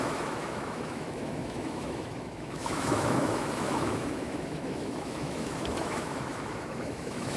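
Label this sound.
sea waves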